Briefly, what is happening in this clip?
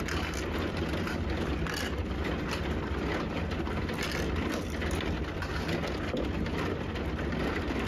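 Mahjong tiles clacking on an automatic mahjong table as players draw and discard.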